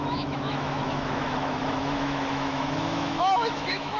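Can-Am side-by-side UTV engines running hard and steady while spinning their tyres in snow, two machines tethered by a tow strap doing a burnout donut. The engine note rises a little near the end, and excited shouts come in over it.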